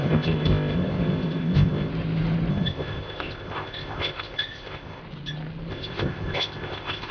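A 4x4 truck driving slowly off-road: its engine hums steadily, louder for the first three seconds, under scattered knocks and rattles from the vehicle jolting over rough ground.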